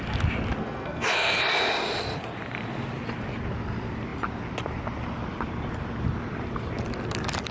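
Steady outdoor background noise picked up by a hand-held phone as its holder walks. A loud rushing hiss lasting about a second comes about a second in, and there are a few faint clicks later.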